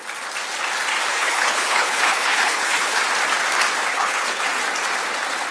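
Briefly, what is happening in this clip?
Audience applauding.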